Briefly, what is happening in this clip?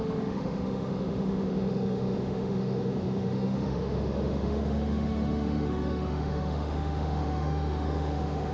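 Volvo A40 articulated dump truck's diesel engine running.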